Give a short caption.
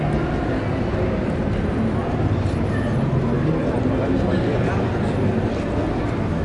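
Busy metro station walkway: loud, steady crowd chatter over a continuous low rumble of station and vehicle noise.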